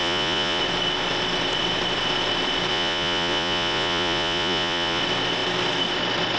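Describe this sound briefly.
Metal lathe turning a shaft while a small-radius carbide insert plunges and cuts along it.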